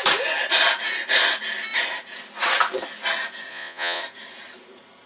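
A person handling things at a computer desk: irregular knocks, rubs and rustles, growing quieter toward the end.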